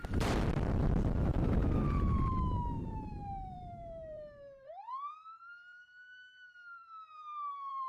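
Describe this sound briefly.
Police siren wailing in slow falling and rising sweeps.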